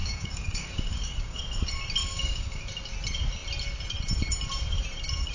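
Wind rumbling on the microphone, with many short, high, clear tinkling notes scattered over it, chime-like.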